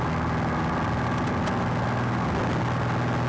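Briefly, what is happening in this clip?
Cessna 170B's six-cylinder Continental engine and propeller at full takeoff power, heard from inside the cabin as a loud, steady drone.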